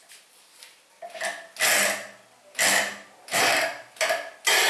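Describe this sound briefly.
Electric drill boring a hole through a flattened copper tube strip. It runs in several short trigger bursts.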